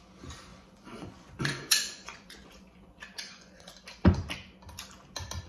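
Scattered light clicks and taps of things handled on a glass tabletop, with one loud knock a little past four seconds in as a glass jar of queso is grabbed.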